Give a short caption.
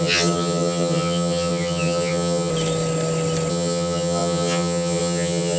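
Bush ambience: a steady electrical hum under faint, scattered bird chirps and insect ticks.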